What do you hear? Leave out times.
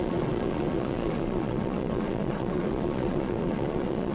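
Diesel train engine running steadily close by, heard from the coach behind the locomotive.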